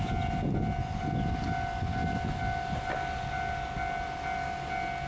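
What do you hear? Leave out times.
Level-crossing warning bell ringing steadily while a Taiwan Railways train passes.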